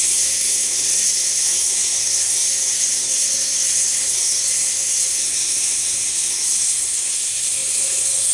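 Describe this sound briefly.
Richpeace automatic computerized sewing machine running, its sewing head stitching a panel with a fast, steady needle rhythm under a loud, steady hiss.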